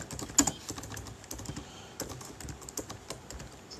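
Computer keyboard being typed on: quick, irregular key clicks, with one louder click about half a second in.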